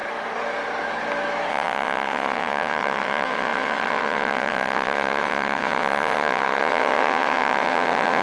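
Diesel engine of a large Liebherr mobile crane running steadily at an even speed, growing gradually louder.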